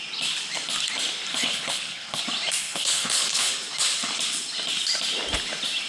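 Footsteps shuffling and crunching through dry leaves on a forest floor: a run of short, irregular crackles and clicks, busiest about halfway through.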